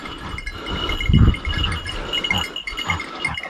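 A hunting dog's bell tinkling continuously as the dog runs through the undergrowth. Underneath are irregular footsteps and rustling through dry bracken.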